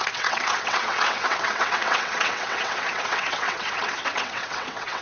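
Audience applauding, starting at once and fading out near the end.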